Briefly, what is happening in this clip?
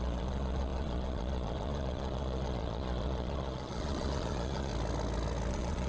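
Twin supercharged V8 engines of an Apache 41 offshore powerboat running at idle with a deep, steady drone while the boat moves at low speed.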